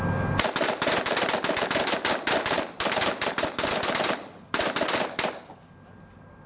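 Rifles on a firing line shooting in quick, irregular succession, some two dozen shots over about five seconds. There is a brief pause about four seconds in, and the firing stops near the end.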